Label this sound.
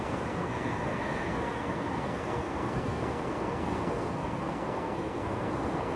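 subway train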